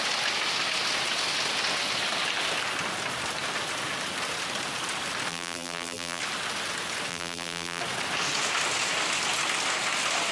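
Hail and heavy rain falling on a wet paved street: a dense, steady patter of hailstones and raindrops striking water and concrete.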